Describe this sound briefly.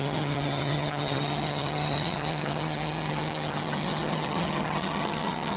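Honda Goldwing motorcycle engine pulling up through the gears.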